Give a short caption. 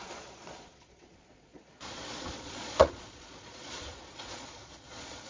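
Plastic grocery bags rustling and crinkling as groceries are unpacked onto a kitchen counter.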